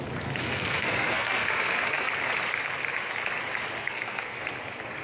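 Audience applauding, swelling about half a second in and gradually dying away near the end.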